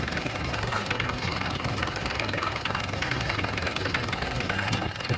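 Vintage tractor engine running steadily while pulling a mounted plough through the soil.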